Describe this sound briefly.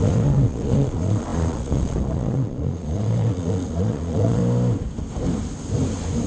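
Sea-Doo Spark Trixx personal watercraft engine running, its pitch rising and falling with the throttle as the craft rides over choppy waves. Rushing water and wind run underneath.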